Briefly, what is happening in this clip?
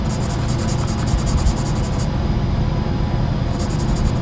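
Charcoal pencil scratching on sketchbook paper in runs of quick short strokes.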